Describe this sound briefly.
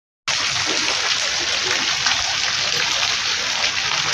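Running water splashing and trickling, an even rain-like hiss, cut off by three short silent gaps.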